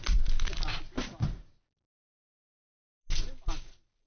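Foil trading-card pack wrappers crinkling as the packs are handled and moved: a crackly burst in the first second and a half, then two short crinkles near the end.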